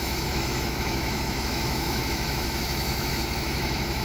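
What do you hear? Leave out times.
Heavy engine running steadily, driving the pumps of a sand-pumping operation, with the hiss of high-pressure water jets from the hoses blasting the sand.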